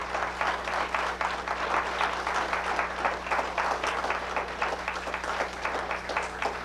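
Audience applauding steadily, the clapping stopping fairly abruptly right at the end.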